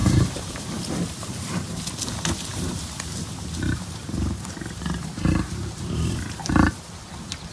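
Bison grunting: a series of short, low grunts from the herd close by, the loudest about half a second in and near the end.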